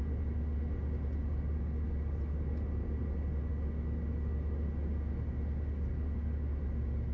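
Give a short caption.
Steady cabin noise of a Bombardier CRJ-900 airliner, heard from inside the cabin: the rear-mounted GE CF34 turbofans give a constant deep rumble with a thin steady whine above it, and the sound does not change.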